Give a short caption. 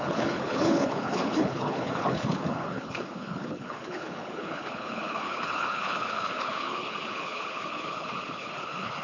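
Rubber-tyred Translohr guided tram passing close by.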